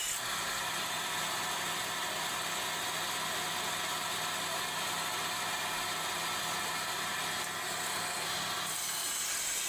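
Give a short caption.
Wooden hammer handle spinning on a lathe while it is worked by hand: a steady rasping hiss of wood being cut and smoothed.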